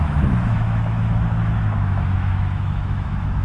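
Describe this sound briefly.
Car engine running, a steady low hum whose pitch shifts a few times, with a few faint knocks.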